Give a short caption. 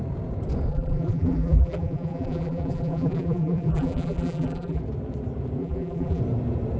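City bus heard from inside the passenger cabin.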